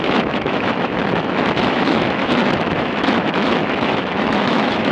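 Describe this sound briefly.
Steady wind rushing over the microphone of a moving motorcycle, mixed with the hum of engine and tyre noise.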